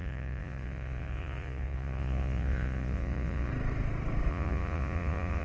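Motorcycle engine running at a steady cruising speed on the move, with wind and road noise; the sound cuts off abruptly just before the end.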